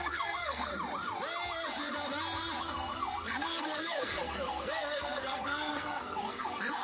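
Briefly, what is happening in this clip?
Several vehicle sirens sounding together, each in quick, repeated rising-and-falling glides that overlap steadily, with voices underneath.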